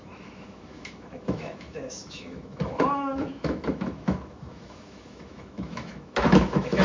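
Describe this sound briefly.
Plastic parts of an electric grain mill being handled and fitted together: scattered clicks and knocks of the flour canister and lid.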